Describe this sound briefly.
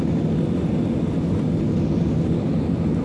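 Cabin noise of an Airbus A320-family airliner in flight: the steady drone of its jet engines and rushing air heard from a window seat, with an even low hum running under it.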